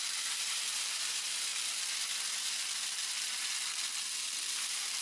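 Spaghetti frying in hot garlic olive oil in a nonstick pan, sizzling with a steady hiss.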